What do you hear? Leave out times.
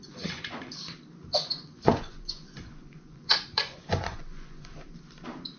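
Kitchen knife knocking on a wooden chopping board.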